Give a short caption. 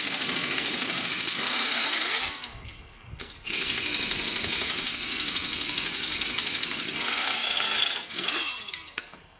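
Pneumatic air drill running at full speed in two long bursts, each winding down with a falling whine as it stops. It is being used at the blade bolt of an upturned push lawnmower to free the blade.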